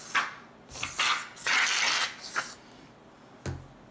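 Aerosol can of Kiwi sneaker foam cleaner dispensing foam in several short hissing bursts, the longest lasting about half a second around the middle. A low thump near the end.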